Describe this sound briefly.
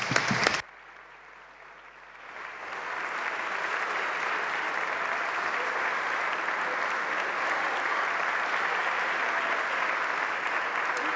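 Applause from a large roomful of legislators clapping.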